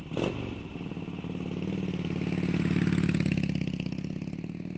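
2002 Harley-Davidson Dyna Low Rider's 88 cubic inch Twin Cam V-twin running through its Python staggered exhaust, swelling louder toward the middle and easing back. A short knock sounds just after the start.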